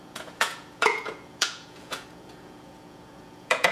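A spoon knocking and tapping against a plastic blender pitcher while cornbread batter is spooned out into a muffin tin. A few separate knocks come in the first two seconds, then a quick run of taps near the end.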